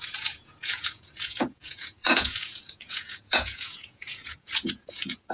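A spoon stirring and scraping a thick mash of grated boiled potato and soaked semolina in a glass bowl, in short irregular strokes. The spoon clinks sharply against the glass a few times, loudest about two and a half and nearly three and a half seconds in.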